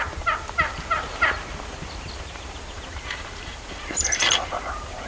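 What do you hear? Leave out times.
Wild turkeys calling.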